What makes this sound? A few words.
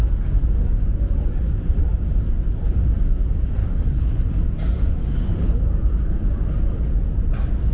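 ship engine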